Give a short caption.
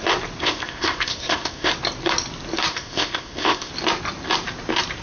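Chewing of sesame-marinated jellyfish.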